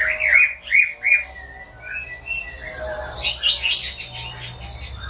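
White-rumped shama singing in a cage: a string of varied whistled phrases, with a quick run of higher notes past the middle and falling whistles near the end.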